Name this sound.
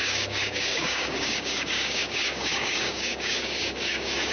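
scrubbing brush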